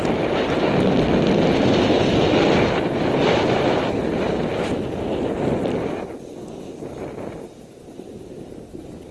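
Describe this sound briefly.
Snowboard sliding and carving over snow, a continuous rushing scrape mixed with wind buffeting the microphone.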